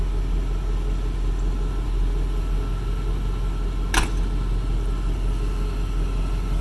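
A 1990 Chevrolet C1500 pickup's engine idling steadily, with one sharp click about three and a half seconds in.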